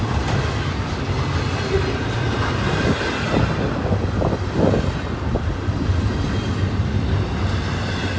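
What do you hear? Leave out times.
CN double-stack intermodal freight cars rolling past at track speed: a steady, heavy rumble with occasional sharper knocks from the wheels.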